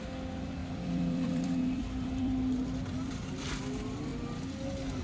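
Volvo 220 tracked excavator's diesel engine running under load, heard from inside the cab, working harder about a second in as the boom lifts a full bucket of mud, with a few rising hydraulic whines near the middle as the bucket swings.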